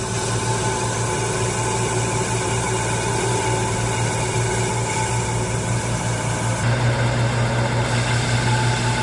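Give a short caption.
Manual metal lathe running with a steady motor hum and whine, turning a block of foam as the cutting tool shapes it into a dumbbell.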